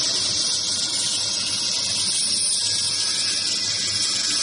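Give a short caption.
Veneer saw machine running, its circular blade and motor giving a steady high-pitched hiss that doesn't change.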